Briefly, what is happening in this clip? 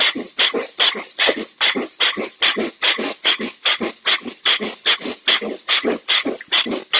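Bhastrika pranayama (bellows breath).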